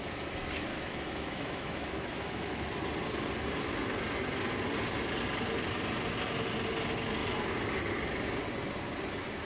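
Steady low rumbling noise, swelling a little in the middle, with one faint click about half a second in.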